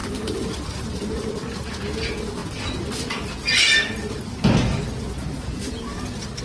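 Domestic pigeons cooing continuously from a loft flock. About three and a half seconds in there is a short, sharp loud noise, followed by a thump.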